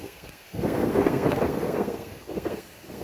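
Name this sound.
duck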